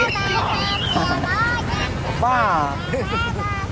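Two men talking, over a steady low hum of an idling motorcycle engine.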